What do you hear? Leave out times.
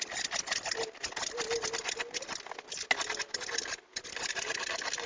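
Insulation knife sawing through a polyiso rigid foam board: faint, quick scratchy strokes with a few short pauses.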